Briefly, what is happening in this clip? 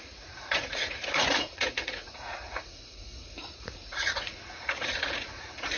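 Hand pump on a Vapalux M320 kerosene pressure lantern's fount being worked in quick strokes, each stroke clicking, to build pressure in the lit lantern.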